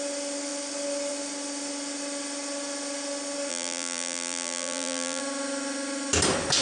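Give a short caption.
A 150-ton hydraulic press runs with a steady hum as its ram bears down on three nested steel ball bearings.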